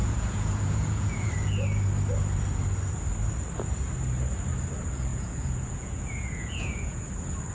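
Evening insects, crickets, keeping up a steady high-pitched trill, over a low distant rumble that fades. A bird gives a short pair of falling chirps twice, about one and a half seconds in and again near the end.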